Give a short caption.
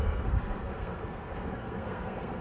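Shallow river water flowing around rocks at the bank: a quiet, steady wash of water.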